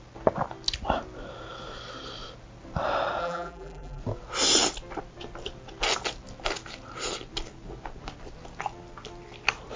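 Close-miked slurping and chewing of chili-oil noodles: a hard slurp of noodles about four and a half seconds in, then a run of wet chewing and lip-smacking clicks. A hum and a breathy exhale come earlier.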